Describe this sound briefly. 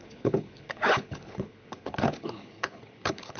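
Cardboard trading-card boxes handled on a table: a busy run of knocks, taps and scrapes, with a blade cutting through the tape seals.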